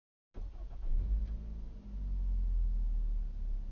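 Cabin noise of a stationary Nissan X-Trail with its 2.5-litre petrol engine idling: a low, steady hum. It starts abruptly about half a second in and swells briefly about a second in before settling.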